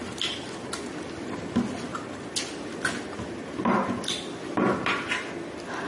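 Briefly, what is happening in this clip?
Eating by hand from a plastic plate: fingers scraping up rice and picking up a piece of pork, with scattered sharp clicks and taps against the plate.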